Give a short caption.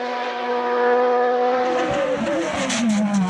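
Radical SR4 sports prototype's engine at racing revs, climbing in pitch through quick upshifts.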